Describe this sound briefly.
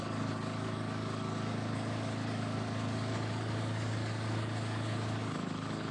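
Multi-purpose chopper-shredder machine running.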